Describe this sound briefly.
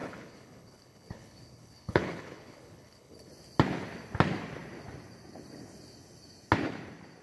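Aerial firework shells bursting overhead.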